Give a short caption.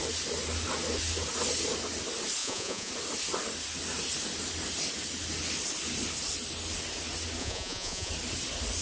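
Gravity-feed compressed-air spray gun hissing steadily as it sprays paint.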